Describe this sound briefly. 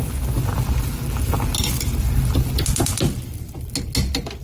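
Ramyeon noodles boiling in a stainless-steel pot, with wooden chopsticks stirring and now and then clicking against the pot.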